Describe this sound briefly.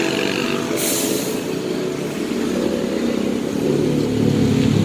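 Busy road traffic: motorcycles, cars and a heavy truck idling and pulling away, a continuous mix of engine hum and tyre noise.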